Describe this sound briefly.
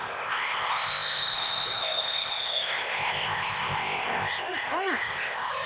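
Sneakers squeaking on a hardwood volleyball court, short squeaks over and over, with the occasional sharp smack of the ball being hit. Voices of players and onlookers run throughout in a large, reverberant gym.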